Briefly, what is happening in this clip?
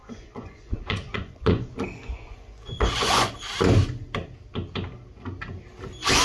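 Cordless drill-driver undoing the screws of a fridge door hinge: scattered clicks and knocks.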